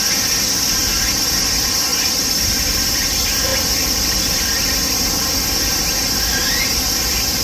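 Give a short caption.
Cicadas shrilling steadily, with runs of quick falling chirps over the drone. The uploader names the tsukutsukuboshi (Meimuna opalifera) among them.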